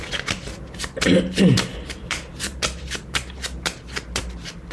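A small deck of Moroccan playing cards being shuffled by hand: a quick run of light card clicks and snaps, about four a second, that stops about four and a half seconds in.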